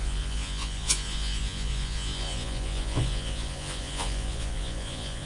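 Washing-machine timer running on mains power fed directly to its motor: the small timer motor hums steadily, with a few sharp clicks (the loudest about half a second in) as the cam-driven contacts switch. The motor turning under direct power shows that it works.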